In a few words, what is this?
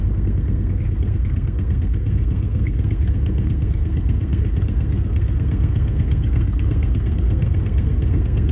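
motorcycle engine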